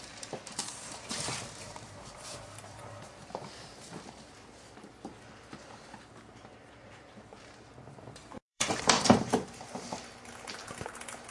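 Pet rats moving about on a wooden floor, with faint scratches and clicks. About eight and a half seconds in comes a brief loud burst of rapid clicking and scuffling, the rats' chattering, a sign of high stress during the introduction.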